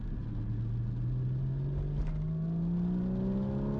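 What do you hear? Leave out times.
Sports car engine and road rumble heard from inside the car.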